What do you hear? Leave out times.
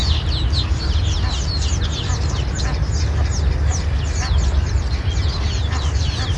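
Birds calling.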